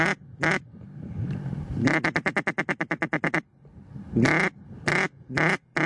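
Loud duck quacking: three single quacks, a fast chattering run of about fifteen quacks, then five single quacks about half a second apart.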